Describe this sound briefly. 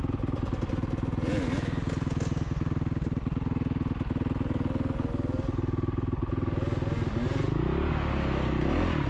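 Off-road motorcycle engine running at low speed.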